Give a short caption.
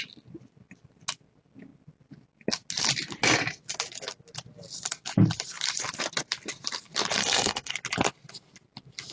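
A foil pack of Panini Totally Certified basketball cards being torn open and its cards handled: irregular crinkling and rustling of the wrapper and cards.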